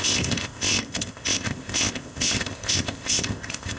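Ratchet wrench with a 13 mm socket clicking in a steady run of short strokes, about two to three a second, as it loosens the terminal nut on a standby generator's battery.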